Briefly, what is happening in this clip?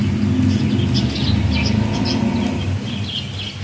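Silicone spatula stirring minced chicken and chopped vegetables in a nonstick frying pan, with a couple of sharp taps, over a steady low hum and small birds chirping in the background.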